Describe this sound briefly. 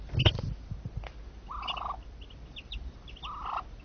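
Newly hatched Muscovy ducklings peeping in many short, high chirps under the sitting hen.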